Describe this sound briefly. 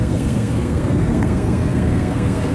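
Steady wind rush on the microphone and road noise from a moving vehicle on a wet road.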